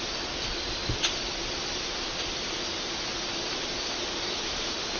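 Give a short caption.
Wind rustling the leaves of the trees, a steady hiss.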